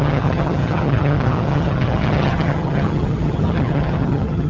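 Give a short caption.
Loud, steady wind buffeting the microphone over a constant low rumble.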